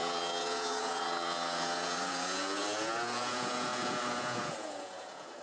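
Peugeot Speedfight 50cc liquid-cooled two-stroke scooter engine running at high revs as the moped rides along the road. Its pitch bends up and then drops about four seconds in, and the sound fades near the end.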